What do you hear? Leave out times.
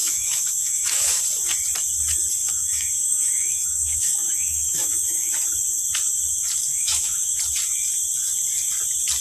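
Steady, high-pitched chorus of tropical forest insects, with irregular footsteps and brushing through leaves on a wet trail.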